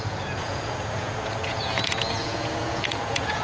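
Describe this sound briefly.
Outdoor forest ambience: faint scattered bird chirps over a steady background hiss and a steady high tone. A few sharp clicks.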